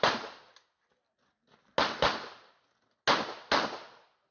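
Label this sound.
pistol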